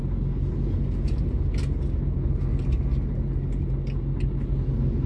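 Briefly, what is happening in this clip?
Stationary truck's diesel engine idling steadily with a constant low hum, heard from the cab, as other heavy trucks pass on the road alongside. Scattered light clicks and knocks come from the cab.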